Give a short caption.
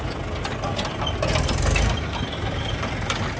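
Diesel tractor engine running.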